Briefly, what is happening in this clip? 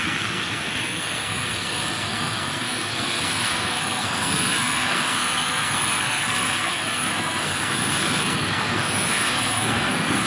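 Tractor engine running steadily under load as it pulls a front-and-rear plough rig through the ground, growing gradually louder as it comes closer.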